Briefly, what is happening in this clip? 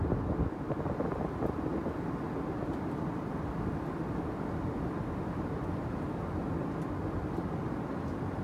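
Airbus A320 cabin noise in flight.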